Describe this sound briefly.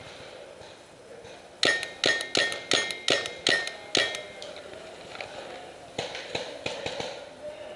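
Running footsteps crunching through dry leaves and pine needles.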